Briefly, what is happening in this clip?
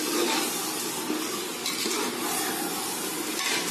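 Chicken pieces in biryani masala sizzling in hot oil in a deep pot while a spatula stirs them. There is a steady frying hiss with a few soft scrapes of the spatula against the pot.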